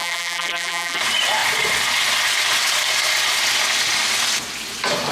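Zucchini and asparagus sizzling as they fry in a pan, a steady hiss that drops off about four and a half seconds in and flares up again half a second later.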